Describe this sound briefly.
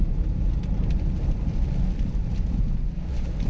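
Inside a car driving on a wet highway in rain: a steady low rumble of the engine and tyres on the wet road, with rain on the windscreen and a few faint ticks.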